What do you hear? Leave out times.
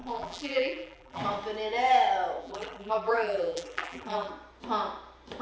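Two people's voices talking and singing-like vocalising, indistinct, with scattered short taps and claps.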